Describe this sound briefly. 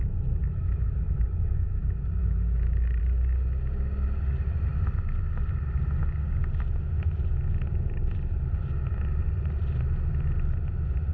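Steady heavy wind rumble on the microphone of a camera moving at road speed, with a motor vehicle's engine running underneath.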